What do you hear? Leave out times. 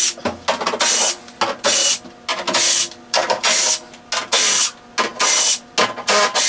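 Cordless drill run in many short bursts, one after another, driving out sheet-metal screws from a furnace cabinet's panels.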